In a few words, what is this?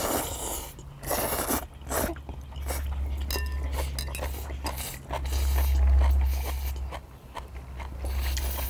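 noodle slurping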